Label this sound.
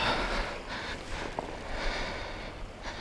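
breathing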